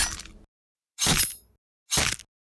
Sound effects > Objects / House appliances
MCU corvus glaive inspired sword stab sound FINAL 07162025
customs sounds of sword stabs inspired by avengers infinity war for when corvus glaive uses his double edge pole arm to kill and stab his opponents.